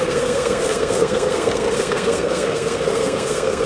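Liquid nitrogen boiling steadily in a steel dewar around a metal cryocup and chuck dipped into it, as the warm assembly is chilled and the specimen in OCT freezes.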